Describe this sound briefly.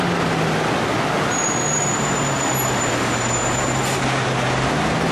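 Hyundai city bus's engine pulling away along the street.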